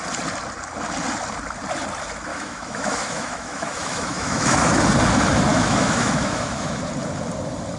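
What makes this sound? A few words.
ocean surf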